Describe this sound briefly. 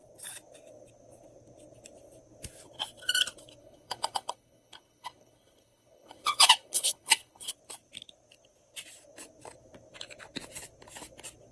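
Glossy slime being squished and worked by hand: scattered sticky clicks and crackles, broken by a few louder, short squeaky squelches of trapped air.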